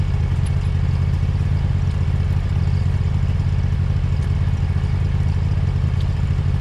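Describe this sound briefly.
Ventrac compact tractor's engine idling steadily, an even low-pitched hum that holds unchanged throughout.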